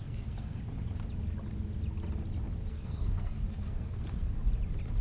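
Jon boat under way on a pond while trolling: a low steady rumble with a faint high steady tone above it and scattered light knocks.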